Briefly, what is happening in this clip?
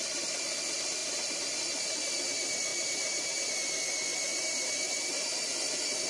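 Black & Decker 1321 half-inch heavy-duty spade-handle drill (6-amp, triple gear reduction) boring a large hole in wood, its motor whining steadily under load.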